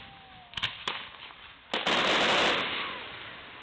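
Aerial fireworks shells bursting: a few sharp bangs in the first two seconds, then a louder, longer blast about two seconds in that lasts nearly a second and fades away.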